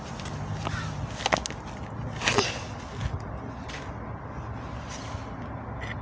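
A steady low background rumble, broken by a few sharp clicks and taps scattered through.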